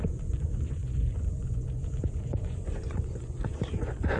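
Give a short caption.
Footsteps and scattered knocks on the wooden floor of a box truck's cargo box over a low, uneven rumble.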